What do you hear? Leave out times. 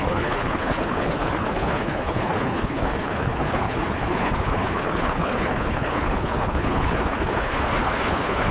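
Motorcycle under way.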